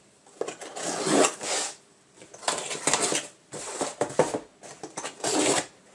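Cardboard mailer box being cut open with a box cutter and handled: several short scratchy scraping and tearing strokes, with a sharp tap near the end.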